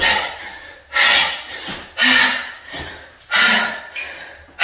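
A man breathing hard from exertion during a dumbbell workout: five sharp, gasping breaths about one every second or so, each fading quickly.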